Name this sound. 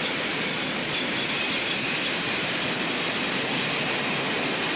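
train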